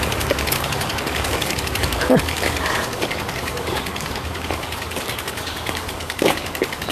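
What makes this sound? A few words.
ambience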